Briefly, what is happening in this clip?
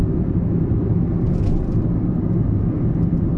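Steady low road rumble from inside a moving car with its windows shut.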